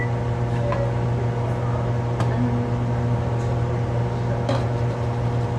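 Steady mechanical hum of a kitchen appliance, with a few light clinks of a utensil, the sharpest about four and a half seconds in.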